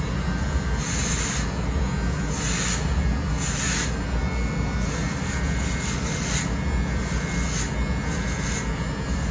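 Handheld electric shaver being drawn over a scalp, shaving the head bald: short scratchy strokes through the stubble about once a second over the steady low hum of the shaver.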